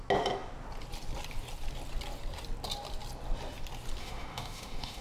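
Oil poured into a stainless steel bowl of chopped herbs and vinegar, then a whisk stirring through the wet mixture and scraping the bowl, bringing the chimichurri's oil and vinegar together.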